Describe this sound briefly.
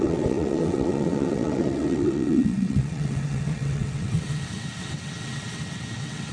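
Burner of a home-built keg foundry furnace running with a steady rushing roar.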